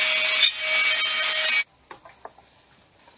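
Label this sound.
router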